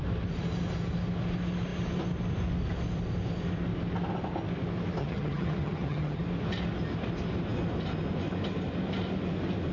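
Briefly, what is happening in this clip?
Train with a diesel locomotive, its engine a steady loud drone as the train runs on the rails.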